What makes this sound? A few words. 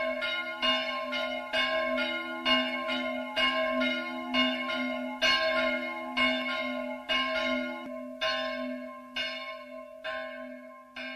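church bell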